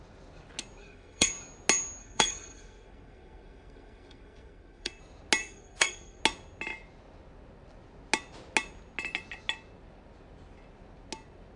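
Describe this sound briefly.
Blacksmith's hand hammer striking a red-hot 4142 steel bar on the anvil, each blow ringing briefly. The blows come in four quick runs of three to five.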